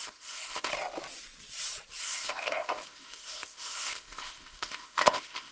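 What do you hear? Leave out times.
Long thin wooden rolling pin rolling out thin flatbread dough on a round wooden board: rubbing strokes broken by many irregular wooden clicks and knocks as the pin rolls, turns and taps against the board.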